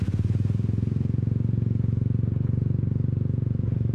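Motorbike engine running steadily at a constant pace, a low pulsing drone, while riding through shallow floodwater, with a brief hiss of water spray at the start.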